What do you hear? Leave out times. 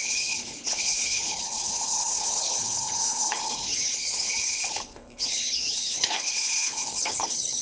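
Small tracked robot's electric drive motors and servos whining at high pitch, rising and falling as it drives and swings its arm to lift a block, over a steady high tone.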